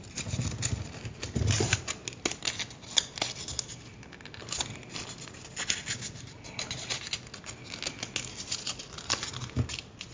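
Square origami paper crinkling and rustling in the fingers as it is folded and its creases pressed, in faint, scattered crackles and ticks.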